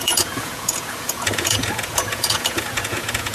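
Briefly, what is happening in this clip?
Ratchet and torque wrench working the flywheel bolts on an engine crankshaft.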